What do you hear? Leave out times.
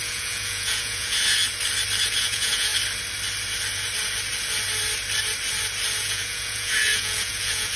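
High-speed dental handpiece spinning a long thin fissure bur as it cuts through the contact and remaining enamel of a plastic typodont incisor. It is a steady hiss, now and then briefly louder as the bur bites.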